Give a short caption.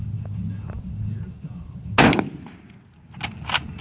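Mosin Nagant 91/30 bolt-action rifle firing 7.62x54R surplus ammunition.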